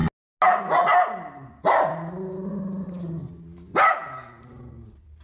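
A puppy barking three times, short yaps about a second or two apart, each trailing off. It follows the cut-off end of a horse's whinny.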